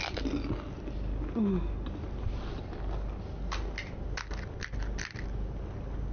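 Crisp fried panipuri (fuchka) shells crackling: sharp cracks as the hollow puris are poked open with fingers and bitten, with several cracks in quick succession from about three to five seconds in. A brief hummed voice sound about a second in.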